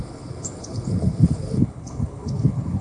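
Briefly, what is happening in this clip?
Short, high chip calls from small songbirds, several scattered through, over a low gusty rumble.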